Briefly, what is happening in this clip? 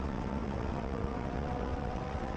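A 2004 Chevrolet Cavalier mini-stock race car's 2.2-litre four-cylinder engine, heard from inside the cockpit, running hard while lapping a dirt oval.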